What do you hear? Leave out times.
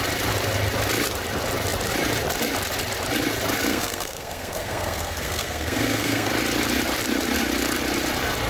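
Dirt bike engine running under the rider on a rough rocky trail, the throttle opening and easing off in surges.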